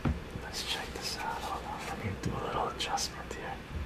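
A man whispering softly, with a short click just before the whispering begins.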